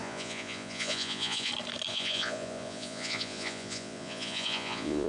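A French bulldog puppy eating dry kibble from a steel bowl: scattered light clicks and rattles of kibble against the metal. Near the end comes a short, louder rumble.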